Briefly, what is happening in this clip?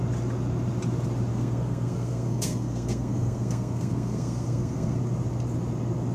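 Cabin sound of a Taiwan High Speed Rail 700T bullet train pulling out and accelerating: a steady low hum and rumble.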